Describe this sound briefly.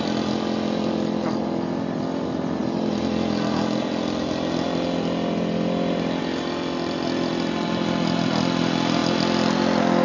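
Walk-behind petrol lawn mower engines running steadily while mowing grass.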